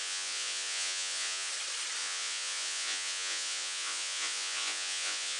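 Steady hiss of light rain falling, dotted with many small scattered drip-like ticks.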